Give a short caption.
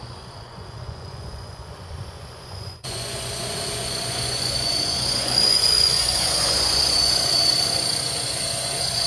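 KDS 450 electric RC helicopter in flight: a high-pitched whine from its motor and rotor gearing over the whirr of the blades, wandering up and down in pitch as it manoeuvres.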